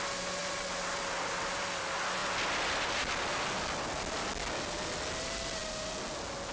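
Onboard sound of an FPV model aircraft in flight: the steady whine of its electric motor and propeller, wavering slightly in pitch, over a rush of wind noise.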